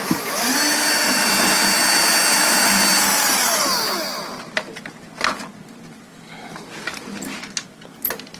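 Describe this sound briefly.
Cordless drill-driver backing out screws.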